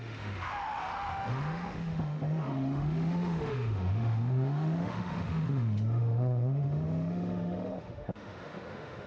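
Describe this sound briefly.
Rally cars passing at speed, engines revving hard, their pitch climbing and dropping again and again with gear changes and lifts off the throttle, over tyre and gravel noise. The sound breaks off suddenly a few times as one car gives way to the next.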